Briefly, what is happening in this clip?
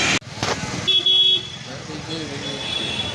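Busy night street traffic: a steady din of engines and tyres with vehicle horns beeping several times in short toots.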